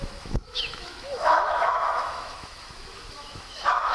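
Dogs at rough-and-tumble play, whining and yipping in two drawn-out stretches, with a sharp knock about half a second in and scattered light thumps.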